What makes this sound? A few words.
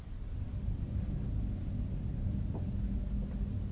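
drone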